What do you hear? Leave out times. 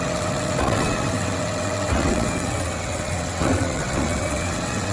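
White GMC WX64 garbage truck's diesel engine running at raised revs with a steady whine. The pitch dips briefly a few times, and there are several short sharp noises.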